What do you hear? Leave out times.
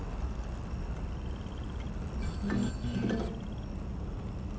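A child's bicycle ridden on a road at night.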